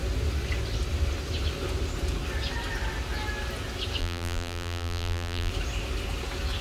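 Outdoor ambience: a steady low rumble with a faint steady hum, and birds chirping briefly now and then.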